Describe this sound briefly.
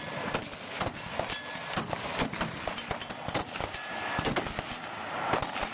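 Near-continuous gunfire from many guns at once on a firing line: overlapping single rifle shots and rapid bursts of automatic fire, with hardly a pause.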